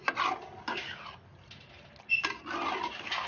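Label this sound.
spatula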